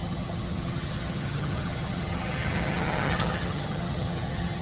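An engine idling with a steady low rumble.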